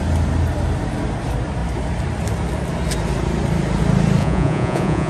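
Steady low rumble of road traffic, motor vehicle engines running, with a couple of faint clicks.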